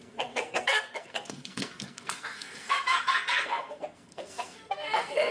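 A chicken clucking in a run of short, sharp clucks, then giving louder, drawn-out squawks about halfway through and again near the end.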